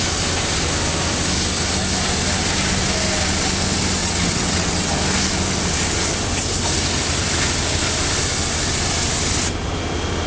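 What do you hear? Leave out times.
Heavy machinery running steadily with a low hum.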